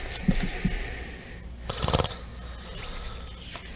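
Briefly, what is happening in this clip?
A foil trading-card pack wrapper being rustled and torn open by hand. It starts as faint handling.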